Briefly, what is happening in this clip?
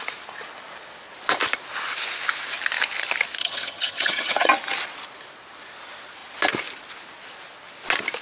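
Gränsfors Bruks axe chopping and splitting hardwood firewood.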